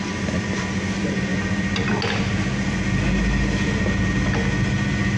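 Steady hum of electric workshop machinery, with a sharp click a little over one and a half seconds in.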